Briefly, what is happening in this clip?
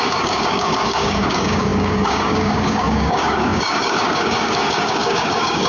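Hitachi Zaxis 210F excavator running while its hydraulic breaker hammers a concrete road slab in rapid, evenly repeated blows. The hammering comes in long spells.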